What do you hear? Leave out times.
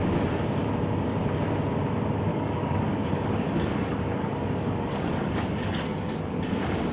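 Heuliez GX 327 city bus under way.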